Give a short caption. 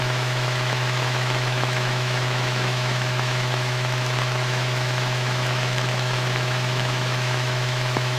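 Steady hiss and low hum with a few faint clicks. This is the noise floor of an old silent newsreel transfer that has no soundtrack.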